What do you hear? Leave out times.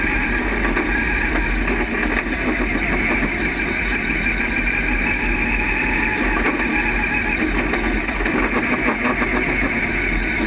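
Dirt Late Model's V8 engine running, heard from inside the car's cockpit at low track speed.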